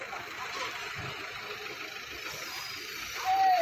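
Forklift engine running steadily, with a loud single-pitched call or whistle about three and a half seconds in that holds for half a second and then drops in pitch.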